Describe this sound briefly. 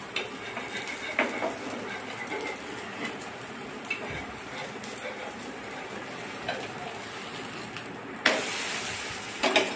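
Thalipeeth frying on a nonstick tawa: a faint steady sizzle, with the scrape and clink of a metal turner against the pan.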